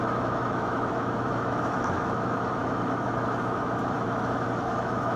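Bridgeport milling machine running with its cutter on power feed, cutting into the curved wall of a 2-inch schedule 40 pipe: a steady machining noise with a hum beneath it. It sounds a little rough as the cutter works through the convex face of the pipe.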